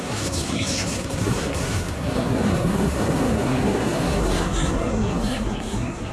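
Loud rumbling roar, strongest in the middle and easing a little near the end, with a few short squeaky chirps faintly over it.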